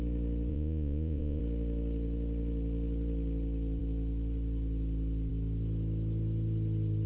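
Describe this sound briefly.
BMW E60 M5's 5.0-litre V10 with a custom exhaust cold-starting: a short crank.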